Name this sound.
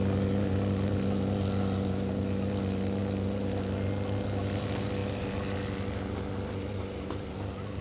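car engine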